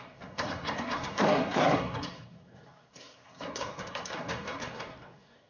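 Two heavy knocks in quick succession, about one and a half seconds in, amid rattling and scraping, with another stretch of rattling and scraping about three and a half seconds in.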